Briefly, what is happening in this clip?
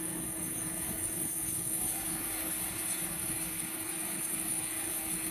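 Waterjet glass-cutting machine running.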